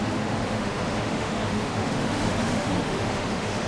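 Steady rushing of storm wind over rough, choppy sea.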